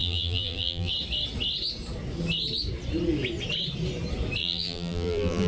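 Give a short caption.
Caged songbird singing a string of short, sharp, high notes.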